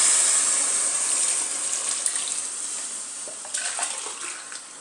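Water poured from a cup into a hot pot of rice fried in oil and spices, hissing and then fading steadily as the pot cools. A few light knocks about four seconds in.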